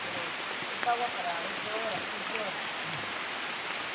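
A steady hiss of rain with faint voices talking in the background.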